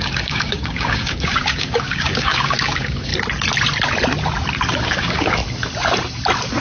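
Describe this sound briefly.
Small, uneven splashes and sloshing of shallow creek water as a schipperke wades through it.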